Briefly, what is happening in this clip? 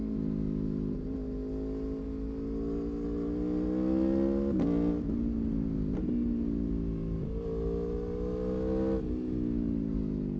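The 2019 Aprilia Tuono V4 1100 Factory's V4 engine, heard onboard, pulling through the gears.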